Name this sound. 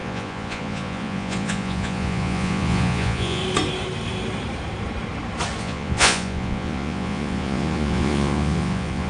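metal clinks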